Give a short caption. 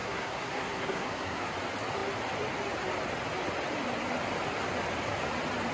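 Heavy rain falling steadily, with water pouring off the edge of a sheet-metal roof.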